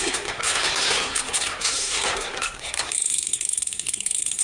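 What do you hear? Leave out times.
Rapid clicking and rustling of a small mechanism being handled.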